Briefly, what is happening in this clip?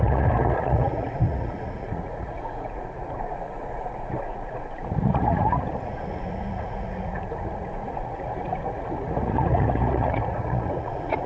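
Scuba diver's regulator heard underwater.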